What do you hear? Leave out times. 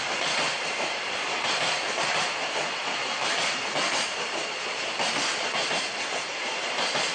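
Mostly empty container flat wagons of a freight train rolling past at low speed over a steady rolling rumble.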